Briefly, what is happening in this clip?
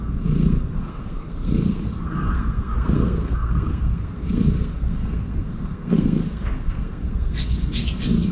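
Cat purring close up on a lap, the purr rising and falling in slow waves with each breath.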